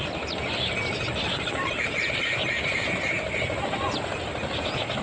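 Rural outdoor ambience in a grassy field, with a few short, high, downward chirps from small animals.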